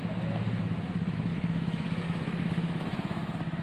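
A small engine idling steadily, a fast, even low pulsing.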